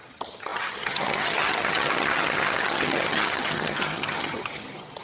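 Audience applauding: the clapping starts about half a second in, swells, then dies away near the end.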